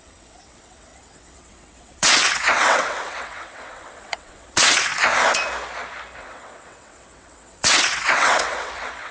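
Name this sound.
rifle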